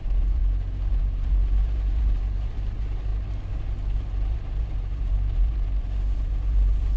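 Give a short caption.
Car cabin noise while driving in heavy rain: a steady low engine and road rumble with a hiss of rain and wet tyres.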